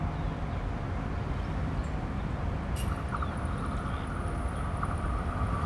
森林之歌, Chiayi City - Next to the railway track
Next to the railway track, Traffic sound, bird sound, The train runs through
Zoom H2n MS+XY + Spatial audio
West District, Chiayi City, Taiwan, 18 April 2017, 12:04